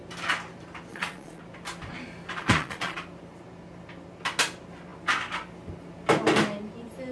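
Toy puzzle pieces being picked up, handled and set down: a series of sharp clacks and knocks, about eight over several seconds, the loudest cluster near the end.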